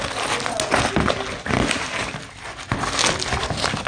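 Thin black plastic parcel wrapping crinkling and crackling as hands pull it open, in irregular crackles with a short lull a little past halfway.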